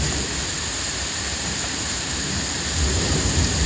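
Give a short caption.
Heavy rain pouring steadily in a thunderstorm.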